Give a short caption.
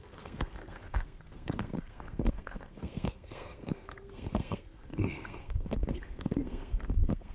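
Footsteps walking along a grassy, muddy dirt trail, an uneven run of soft thuds and scuffs, with faint voices now and then.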